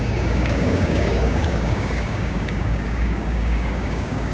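Steady noise of heavy road traffic on a busy multi-lane highway, a continuous rumble of passing motor vehicles.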